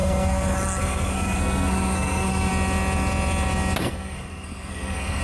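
Combine's Chrysler 318 V8 running, with the steady buzz of its Summit electric fuel pump close by, loud enough that you always know the pump is working. About four seconds in there is a sharp click and the sound drops quieter.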